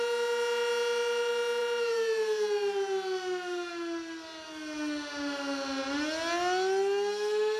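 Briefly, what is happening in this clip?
Sentry 16V1T-B outdoor warning siren sounding the attack signal for a monthly test.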